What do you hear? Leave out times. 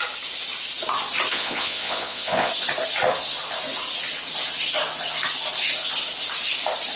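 A dog eating from a stainless-steel bowl: irregular clinks and knocks of the food and bowl as it eats.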